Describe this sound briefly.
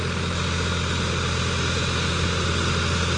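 Sonalika DI-50 RX tractor's diesel engine running steadily while pulling a rotary tiller, getting louder as it comes closer.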